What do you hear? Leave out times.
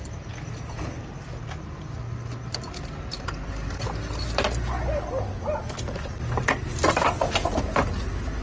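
Keys jangling, with scattered metal clicks and knocks as a padlock, a chain and wooden stall fittings are handled.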